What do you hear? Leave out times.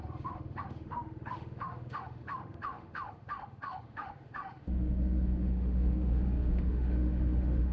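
Domestic turkeys calling: a few loud calls.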